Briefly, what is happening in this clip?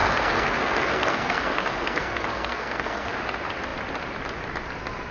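Audience applauding.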